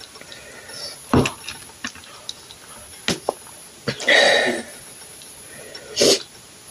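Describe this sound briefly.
Boiled crawfish being peeled and eaten by hand: short bursts of close-up chewing and smacking, broken by sharp snaps of shells cracking.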